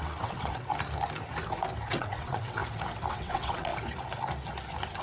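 Metal spoon stirring thick pancake-style batter in a stainless steel saucepan: repeated scrapes and clinks against the pan, a few each second.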